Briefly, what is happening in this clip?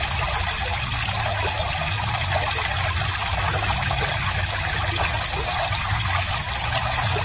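Water trickling and splashing steadily down the tiers of a three-tier cement garden fountain.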